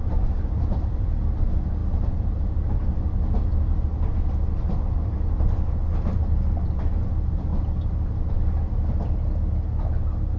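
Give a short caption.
KiHa 48 500-series diesel railcar running along the line: a steady underfloor diesel engine drone with scattered clicks and knocks of the wheels over rail joints.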